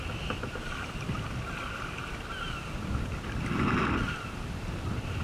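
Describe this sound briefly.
Kayak paddle strokes in calm sea water.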